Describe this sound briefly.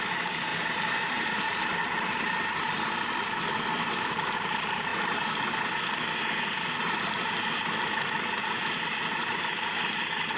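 A turquoise stone is ground and polished against a spinning motor-driven lapidary wheel: a steady grinding rasp over the machine's whine.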